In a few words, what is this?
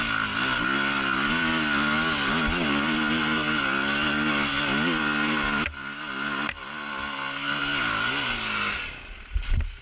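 dirt bike engine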